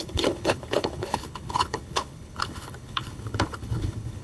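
Flat-blade hand screwdriver turning a screw into the plastic case of a Fluke 435 analyzer: a run of light, sharp, irregular clicks, about two or three a second, as the blade works in the screw head.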